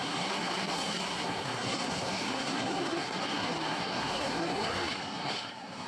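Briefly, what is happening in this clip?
Enduro motorcycle engine running while riding, its revs rising and falling several times.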